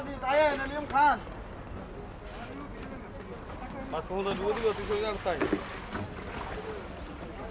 Hidd, Bahreïn - Marché aux poissons de Hidd - Bahrain
Fin de journée au marché aux poissons de Hidd - Bahrain
Hidd fish Market - Bahrain